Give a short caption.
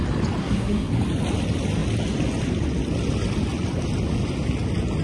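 Steady rush of fast-flowing river water, with wind buffeting the microphone.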